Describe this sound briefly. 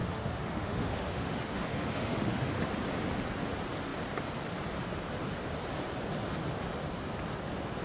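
Sea surf washing on rocks, with wind buffeting the microphone: a steady rushing noise.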